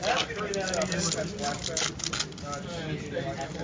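Voices talking in a busy room, under the rustle and crinkle of a foil booster pack being torn open and trading cards being handled, with a few sharp clicks.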